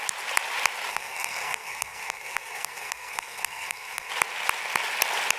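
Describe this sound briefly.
Audience applauding, with sharp claps falling on a steady, even beat.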